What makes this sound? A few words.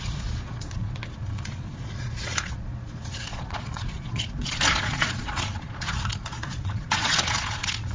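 baking paper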